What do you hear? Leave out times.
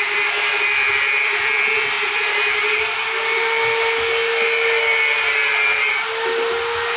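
Small coloured pellets poured from a cup into a sheet-metal chute, streaming and rattling down the metal as a steady hiss with a ringing tone.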